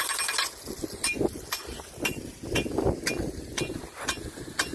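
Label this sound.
sprinkler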